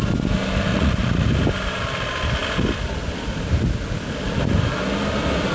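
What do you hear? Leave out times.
Land Rover Defender's engine labouring through deep muddy ruts, its revs rising and falling several times.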